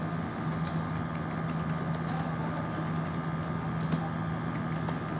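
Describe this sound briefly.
Steady low room hum with a few steady tones in it, dotted with faint, scattered clicks.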